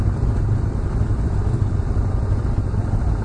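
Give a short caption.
Yamaha XTZ 250's single-cylinder four-stroke engine running steadily at low speed in slow traffic, a constant low rumble with road and traffic noise around it.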